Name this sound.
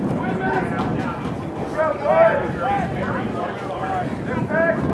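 shouting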